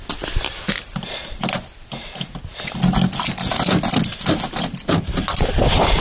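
A bunch of keys jangling in a run of small metallic clinks, with rustling from the jacket against the phone getting louder near the end.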